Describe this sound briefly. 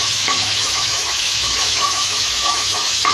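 Butter and refined oil sizzling in a hot non-stick kadai, bubbling with a steady hiss as the butter melts in. A wooden spatula stirs and scrapes the pan.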